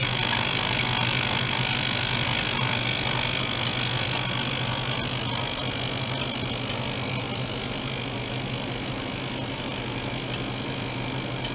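Small ultrasonic cleaner bath running together with a small water-circulation pump: a steady hum with a hiss and a faint high whine over it, easing off slightly in level.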